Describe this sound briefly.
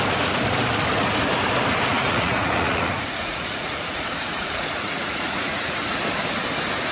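Creek water rushing and cascading over rocks and logs, a steady hiss.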